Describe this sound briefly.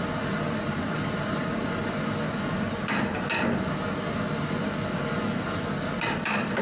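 Eggs and vegetables sizzling steadily in frying pans over gas burners.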